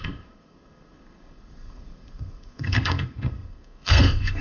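Small torque wrench tightening a scope ring's clamp onto a rifle rail: a short metallic rattle about three seconds in, then a single sharp clunk a second later as the ring is torqued up.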